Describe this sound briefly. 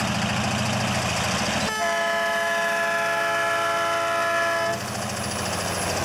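Road vehicles passing first, a car and a truck with their engines running.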